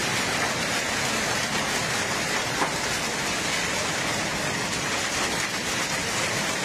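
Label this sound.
rain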